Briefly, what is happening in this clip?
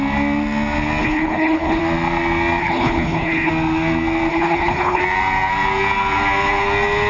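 Yamaha FZ6's 600 cc inline-four engine running hard at high revs, heard from the fuel tank. Its pitch rises and falls steadily through the corners, with a few quick dips in pitch at gear changes.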